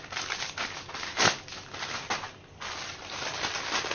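Foil snack packet crinkling as it is handled and cut open with scissors: a dense run of crackles and rustles, with one louder, sharper crackle about one and a half seconds in.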